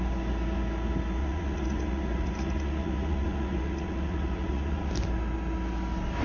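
Eberspacher D2 diesel air heater running, a steady hum from its blower with a couple of faint steady tones. A single faint click comes near the end.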